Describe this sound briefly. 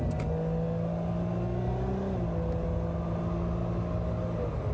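Car driving on the road, with its engine note and road rumble.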